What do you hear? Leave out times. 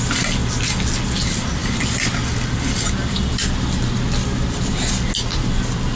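Eating by hand: paratha torn apart and fingers working the food on the plates, with a few soft smacks and sharp clicks.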